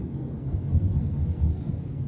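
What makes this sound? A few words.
car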